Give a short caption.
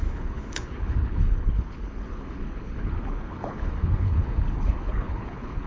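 Wind buffeting the microphone in gusts, over light water sloshing around the legs of someone wading in shallow water.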